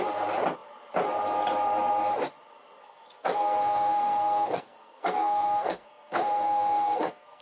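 Stepper motors of a homemade CNC machine driving its axes along lead screws in five separate moves, each a steady pitched whine that starts and stops abruptly.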